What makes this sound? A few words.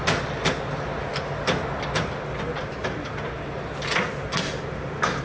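metal knocking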